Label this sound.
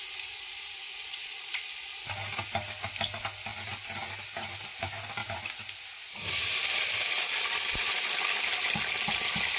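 frying food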